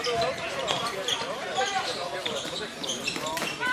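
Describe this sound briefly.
Floorball game: players' voices calling and shouting over sharp clacks of sticks and the plastic ball.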